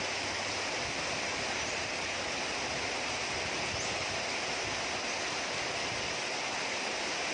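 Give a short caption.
Shallow river rushing over rocks and rapids, a steady rush of water with a low rumble that swells and fades.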